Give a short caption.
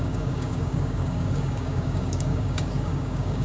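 Hamburger patties frying in oil in a nonstick pan, a faint crackle with a few sharp pops of spitting oil, over a steady low fan hum from the kitchen.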